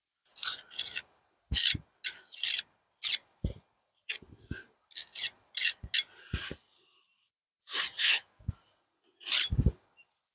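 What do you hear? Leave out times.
Small steel pointing trowel working cement mortar into brick joints: a string of short, irregular scrapes of steel on mortar and brick, with pauses between strokes and a few dull taps.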